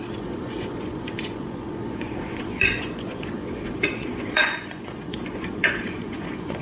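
Metal fork clinking against a ceramic plate four times as food is picked up, the loudest clink about two-thirds of the way through, over a faint steady hum.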